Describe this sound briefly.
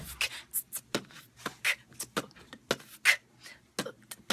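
A woman beatboxing: a quick, steady rhythm of mouth-made drum sounds, sharp clicks and hissing strokes with a few low thumps.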